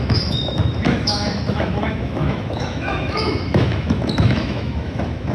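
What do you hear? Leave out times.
A basketball being dribbled on a hardwood gym floor, irregular bounces over a background of players' and spectators' voices in the gym.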